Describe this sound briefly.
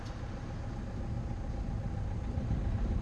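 Car driving through town heard from inside the cabin.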